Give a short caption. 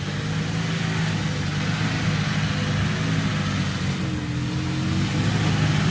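A 4x4 off-road vehicle's engine running steadily at low revs as it climbs a muddy track. It grows louder as the vehicle comes closer.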